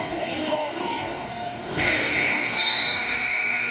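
Gym scoreboard buzzer sounding about two seconds in, a loud steady tone held for about two seconds that cuts off sharply: the game clock running out at the end of the fourth quarter. Before it, a basketball is dribbled on the hardwood floor over voices.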